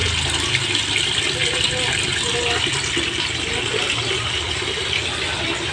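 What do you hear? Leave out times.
Steady splashing and trickling water in a concrete koi pond, with a low rumble underneath.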